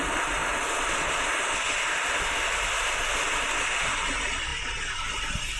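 Hot air rework station blowing a steady rush of air onto a BGA reballing stencil to reflow the solder paste into balls. The hiss grows louder about one and a half seconds in and eases a little past the middle.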